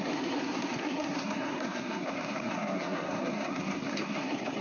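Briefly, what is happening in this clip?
An engine running steadily with a fast, even pulse, under load as it draws a cultivator between rows of young crop plants.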